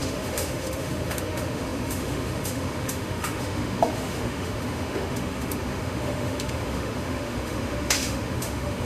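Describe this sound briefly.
Restaurant kitchen work: scattered clinks and knocks of utensils against dishes and pans, a few of them ringing briefly, over a steady background hum.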